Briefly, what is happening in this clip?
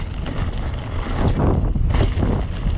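Mountain bike ridden fast down a rocky dirt trail: wind buffeting the camera microphone as a heavy steady rumble, with tyres crunching over dirt and stones and the bike knocking and rattling over bumps.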